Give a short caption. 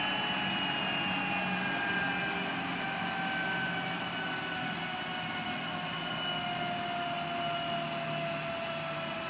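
Eurocopter AS 365 Dauphin helicopter on the ground with its twin turboshaft engines and main rotor running. The turbine whine falls slowly and steadily in pitch as the engines wind down.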